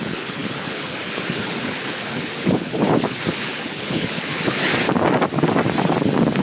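Ocean waves washing against the shore, with gusts of wind buffeting the microphone; a louder, hissing rush of water swells about two-thirds of the way through.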